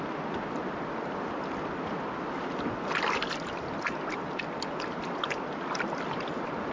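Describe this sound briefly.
A swollen river rushing steadily, with a few scattered knocks and clicks.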